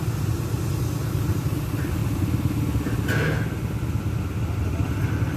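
Heavy diesel road-construction machinery, an asphalt paver and road rollers, running steadily with a pulsing low rumble, and a brief hiss about three seconds in.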